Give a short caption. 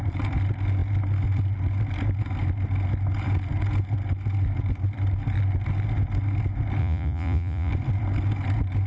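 Steady, loud low rumble of wind buffeting and road vibration picked up by a seat-post-mounted GoPro Hero 2 while a bicycle rolls along a concrete path.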